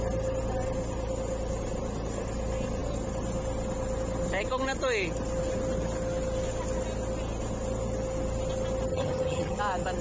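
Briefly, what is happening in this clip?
Small passenger boat's engine running steadily under way: a constant drone with a steady high hum.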